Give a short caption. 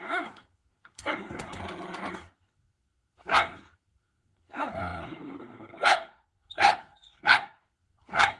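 Wire fox terrier barking at a wooden pull-along toy dog.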